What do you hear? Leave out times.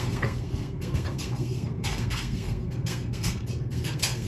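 Hand tools and buggy parts clicking and knocking as a hex driver works the screws of an RC buggy's shock tower.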